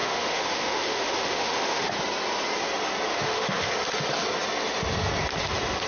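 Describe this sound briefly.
Crinkling and crackling of bubble wrap, cardboard and paper being handled while packing is pulled out of a box, in many short irregular clicks. A steady whooshing background noise runs underneath.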